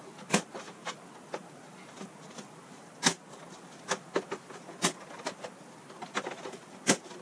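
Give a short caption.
Plastic rear cover of a curved LED TV being pried and lifted off: about a dozen sharp snaps and clicks at irregular intervals as its retaining clips and tabs let go and the plastic panel shifts.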